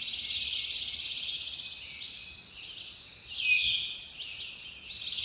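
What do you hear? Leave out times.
Dawn chorus of several songbirds in woodland: many overlapping chirps and short high songs.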